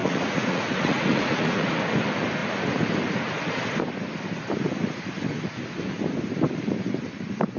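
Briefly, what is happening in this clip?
Ocean surf washing up a beach, with wind buffeting the microphone.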